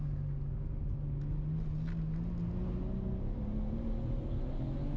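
Nissan Skyline R32 GTR's RB26 straight-six with a single HKS T04R turbo, heard from inside the cabin while driving at low, steady revs. The engine note rises slowly in pitch from about halfway through.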